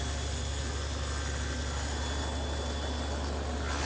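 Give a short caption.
Table saw running steadily while its blade cuts a stopped groove into a wooden board.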